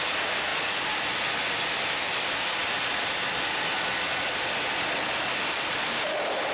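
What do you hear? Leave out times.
Continuous nut fryer's mesh-belt discharge conveyor and its geared motor running with a steady mechanical noise, with a light patter of fried nuts spilling off the belt end into a stainless steel tank.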